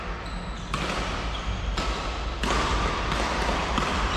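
Badminton rally in a large hall: rackets striking the shuttlecock in several sharp hits, roughly one a second, echoing over a steady low rumble.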